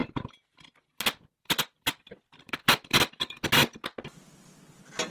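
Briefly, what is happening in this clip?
Sharp metal clicks and clinks as bolts and nuts are fitted loosely into a steel air-spring mounting bracket.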